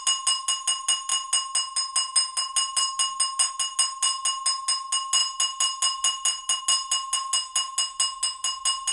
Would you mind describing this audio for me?
Sound effects > Other
Glass applause 16
A series of me recording multiple takes in a medium sized bedroom to fake a crowd. Clapping/talking and more original applause types, at different positions in the room. This glass applause series was done with different glasses and coffee spoons. With hindsight, I should have done some with water in them... Recorded with a Rode NT5 XY pair (next to the wall) and a Tascam FR-AV2. Kind of cringe by itself and unprocessed. But with multiple takes mixed it can fake a crowd. You will find most of the takes in the pack.
indoor, wine-glass, cling, NT5, stemware, single, Rode, FR-AV2, glass, person, individual, applause, clinging, solo-crowd, XY, Tascam